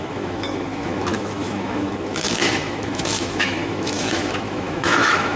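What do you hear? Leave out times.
Kitchen knife slicing a red onion on a plastic cutting board.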